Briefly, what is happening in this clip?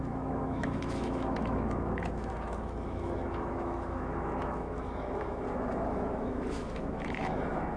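Steady low rumble of a helicopter in the area, with a few faint ticks and taps over it.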